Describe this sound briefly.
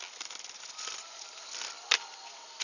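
Foundry sand crumbling and grating as a cast iron engine cylinder casting is shifted and pried out of its broken sand mold, with scattered sharp clicks and knocks of tool and sand lumps.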